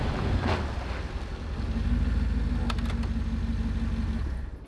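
Mercedes-Benz G55 AMG's 5.5-litre supercharged V8 idling steadily, with a couple of sharp door clicks about three seconds in. The engine sound drops away near the end.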